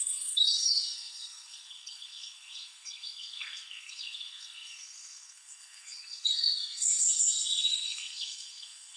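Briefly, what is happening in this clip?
Birds singing.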